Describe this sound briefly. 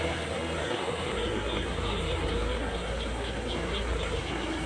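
Diesel engine of a loaded Volvo FL10 logging truck running steadily as it pulls away down a dirt track.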